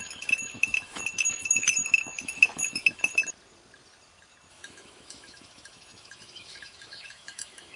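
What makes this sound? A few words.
dog bell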